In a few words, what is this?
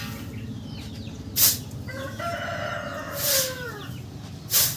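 rooster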